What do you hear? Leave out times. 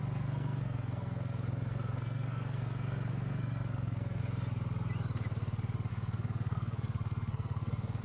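ATV engine running steadily in first gear while the quad pushes through deep floodwater, with the water churning around the front fender.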